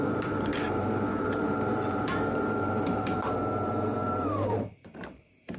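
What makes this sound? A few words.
espresso machine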